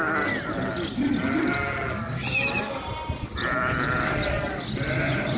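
A flock of sheep bleating, several calls overlapping one after another, the loudest right at the start.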